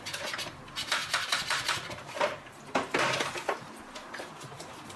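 Hard plastic clicks and knocks as a washing-machine detergent drawer is handled and scrubbed with a small brush in a plastic basin, with the loudest knock about three seconds in.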